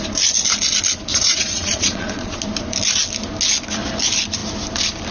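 Double-sided hook-and-loop (Velcro) strap being unrolled, peeling off itself in short, irregular rasps and rubbing strokes.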